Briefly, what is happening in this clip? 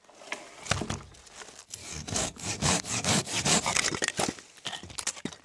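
Hand saw cutting through firewood in three spells of quick back-and-forth strokes.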